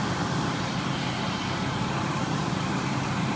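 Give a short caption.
Fumagalli Magnum push-button electric hand dryer switching on abruptly and running steadily: the blower motor's rush of air with a low hum.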